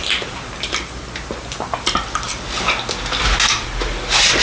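Metal fork clicking and scraping against glass bowls in scattered light taps, with two sharper clinks in the last second and a half.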